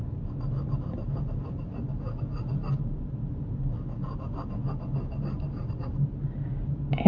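Glass dip pen nib scratching softly over watercolor paper as it draws continuous wavy lines. Just before the end, a loud hummed note begins.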